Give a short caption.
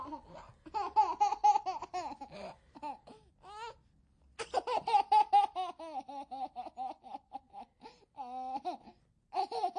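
A baby laughing in runs of short, quick giggles, with some babbling in between.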